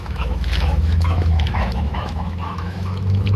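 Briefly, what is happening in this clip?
A hound dog vocalizing as it plays with a whole zucchini.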